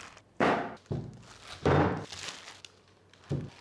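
Unboxing handling sounds: four dull thunks as packed soundbar components are handled and set down, the loudest about two seconds in, with plastic wrapping rustling between them.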